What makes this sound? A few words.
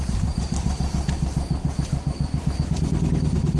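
motorcycle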